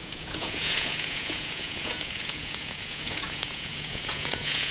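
Meat sizzling on a grill grate over a wood fire, a steady hiss that swells about a second in and again near the end, with scattered sharp crackles from the burning wood.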